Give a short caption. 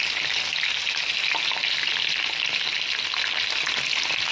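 Battered chicken pieces deep-frying in hot oil: a steady, dense sizzle and crackle, broken by two very short gaps.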